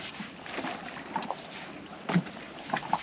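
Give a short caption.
Seawater sloshing and lapping against rocks and wooden decking, with irregular sharp knocks and splashes.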